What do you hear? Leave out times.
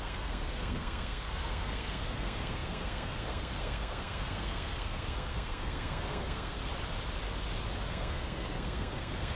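Strong wind buffeting the microphone over the steady rush of water and spray from a Tornado catamaran's hulls at speed.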